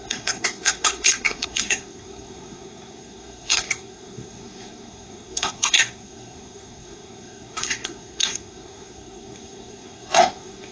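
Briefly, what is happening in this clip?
Small metal spoon clinking and scraping against a ceramic ramekin and dish as mayonnaise and Dijon mustard are mixed and spread.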